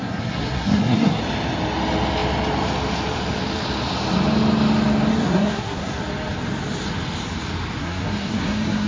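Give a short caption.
Steady rumble of vehicle engines and distant aircraft as a small private jet approaches and lands far across the airfield.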